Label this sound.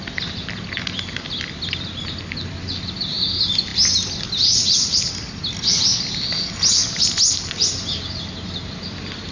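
birds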